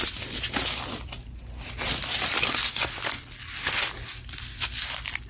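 Foam packing wrap and paper crinkling and rustling as they are handled and pulled away, in dense bursts of crackle.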